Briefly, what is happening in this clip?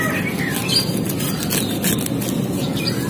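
Small birds chirping.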